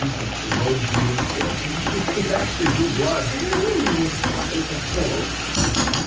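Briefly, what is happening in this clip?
Pineapple rings frying in brown sugar in a skillet, sizzling, while a fork scrapes and pushes them around the pan.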